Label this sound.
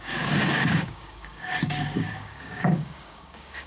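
jointer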